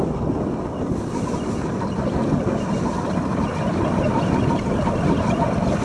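ALS Supersport sport toboggan's runners scraping and hissing steadily over cold, groomed snow as it slides downhill and slows, with wind rumble on the microphone. A faint thin whine joins about a second in.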